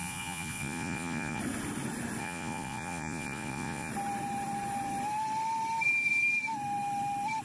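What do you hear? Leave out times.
Ride-on miniature live-steam locomotive running along its track, a steady rumble of wheels and exhaust.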